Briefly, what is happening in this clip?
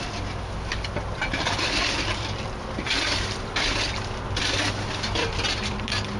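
Loose crushed stone and shale crunching and clinking in irregular sharp scrapes as stone is shoveled, over a steady low hum.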